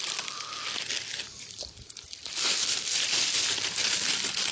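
Crinkling and crackling of a food wrapper being handled and opened by hand, a rapid run of small clicks that eases off briefly about one and a half seconds in and then grows louder.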